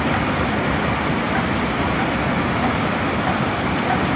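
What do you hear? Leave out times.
Steady rush of water pouring over a low concrete weir.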